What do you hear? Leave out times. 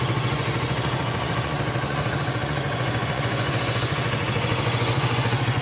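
Kawasaki Ninja 650's 649cc parallel-twin engine idling steadily.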